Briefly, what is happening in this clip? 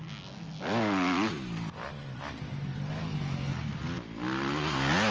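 Motocross dirt-bike engines revving hard and easing off again several times, their pitch climbing and falling as the bikes ride the track.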